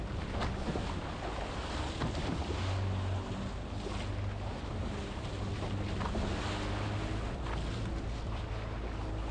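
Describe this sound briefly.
Small fishing boat's engine running steadily, with wind buffeting the microphone and a rough, choppy sea around the hull.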